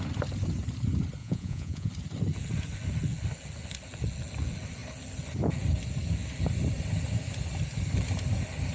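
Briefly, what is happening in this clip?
Full-suspension mountain bike riding a dirt trail: a steady low rumble of tyres over the ground with a hiss over it, broken by scattered knocks and rattles from the bike.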